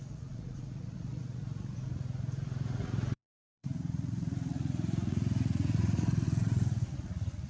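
A vehicle engine running nearby with a low, pulsing hum. It swells louder about four and a half to six and a half seconds in, then eases off, like a vehicle passing. The sound cuts out completely for about half a second near the middle.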